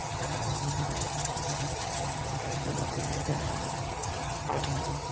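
French toast (egg-soaked bread) frying in melted butter on a flat nonstick griddle pan over a low flame: a quiet, steady sizzle with fine crackling, and a couple of small clicks.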